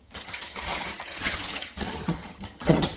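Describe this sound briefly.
Cardboard box parts and a clear plastic pen case being handled and put away: irregular knocks, scrapes and rustles.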